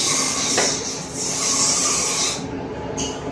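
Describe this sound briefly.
Cylinder boring bar cutting the bore of an engine block, a steady high-pitched scraping hiss of the tool on the metal.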